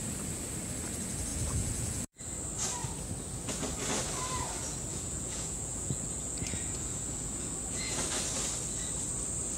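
Insects trilling in a steady, continuous high-pitched drone, with a few short chirps over it. The sound drops out for an instant about two seconds in, then comes back.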